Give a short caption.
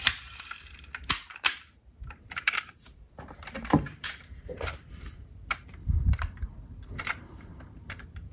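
Diecast metal toy cars being handled: scattered small clicks and light clatter.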